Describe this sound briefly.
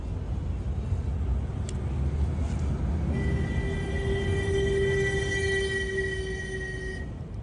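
Road traffic running steadily.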